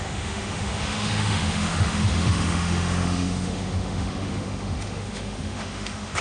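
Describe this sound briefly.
A motor vehicle passing by.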